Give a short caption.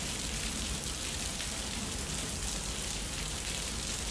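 Thunderstorm rain falling steadily on a concrete yard, a constant hiss with many single drops ticking close by.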